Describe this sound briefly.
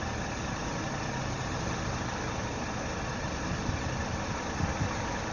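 Scania lorry's diesel engine running at low revs, growing louder as the truck approaches and drives past close by. Its engine note drops as it goes by, with tyre noise from the wet road.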